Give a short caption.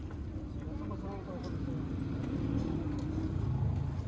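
A motor vehicle engine running close by, a steady low rumble that swells and eases, with voices over it.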